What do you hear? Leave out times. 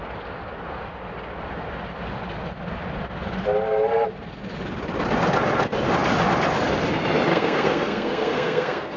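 Carriages of a steam-hauled heritage train roll past on the rails before the sound drops away.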